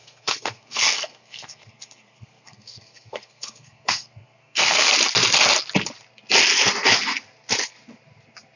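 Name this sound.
card pack wrapper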